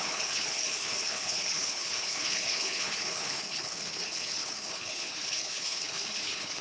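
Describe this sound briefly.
Unniappam batter balls deep-frying in coconut oil in the wells of an appam pan, with a steady sizzle.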